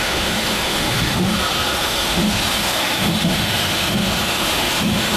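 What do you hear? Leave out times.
1940 W.G. Bagnall saddle tank steam locomotive hissing loudly with steam as it moves off with its train, with irregular low thumps under the hiss.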